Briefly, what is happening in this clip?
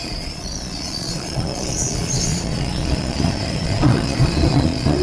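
Green 1936 Liverpool double-deck electric tram rolling slowly over street track, its wheels and running gear rumbling under a steady high-pitched whine.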